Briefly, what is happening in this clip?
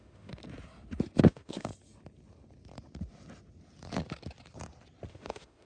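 Irregular soft thumps and fabric rustling from plush toys being handled and knocked about on carpet.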